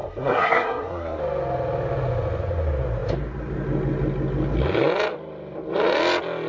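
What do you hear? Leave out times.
2024 Ford Mustang GT's 5.0 V8 idling through a new Corsa cutback exhaust, blipped repeatedly in short rev bursts, often in pairs, each climbing sharply and falling back to idle. The exhaust is in quiet mode first and in sport mode later on.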